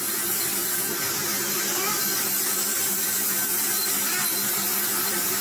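Metal lathe running while its cutting tool faces a large spinning metal disc: a steady machine hum with a continuous hiss of the cut.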